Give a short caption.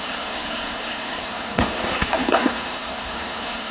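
Wooden digging stick striking hard, stony soil.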